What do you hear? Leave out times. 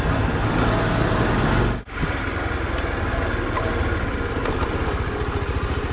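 Honda Super Cub 90's small air-cooled single-cylinder four-stroke engine running steadily while the bike is ridden, broken by a short cut.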